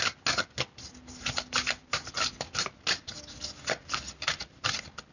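Playing or oracle cards being shuffled by hand: a run of quiet, irregular soft flicks and slaps.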